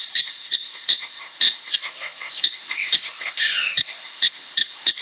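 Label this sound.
meerkat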